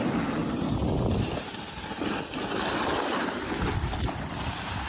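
Wind buffeting the microphone over the rough, rumbling scrape of a plastic bob sled sliding fast over snow.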